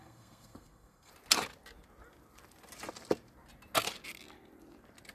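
A few sharp knocks and clicks, the loudest about one and a half and four seconds in, with two quicker ones around three seconds and small clicks near the end.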